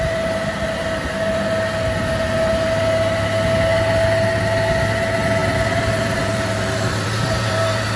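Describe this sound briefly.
Loaded diesel dump truck labouring up a hill toward and past the listener, its engine droning low under a steady high whine that grows louder as it comes close.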